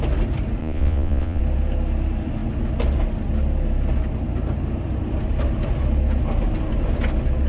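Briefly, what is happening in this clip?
Doosan DX55 mini excavator's diesel engine running steadily under digging load, its pitch and loudness swelling and easing as the hydraulics work the boom and bucket. Scattered short knocks and scrapes of the bucket in gravelly soil.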